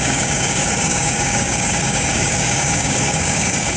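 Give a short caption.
A steady engine drone, unchanging throughout, with a faint thin steady tone running through it.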